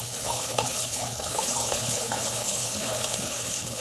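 Diced vegetables sizzling in butter in an enamelled cast-iron pot as a wooden spoon stirs them: a steady hiss with a few light clicks of the spoon against the pot.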